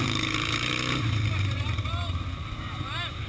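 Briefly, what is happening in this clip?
Harley-Davidson cruiser's V-twin engine running on the road, with wind rushing over the mic.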